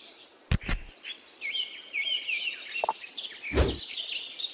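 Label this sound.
cow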